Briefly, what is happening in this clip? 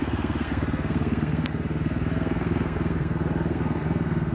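Small engines running throughout, one steady and close.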